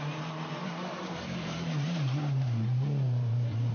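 Renault Clio II rally car's four-cylinder engine at full attack as it takes a bend and passes close by, its note dipping and climbing with throttle and gear changes and getting louder towards the end.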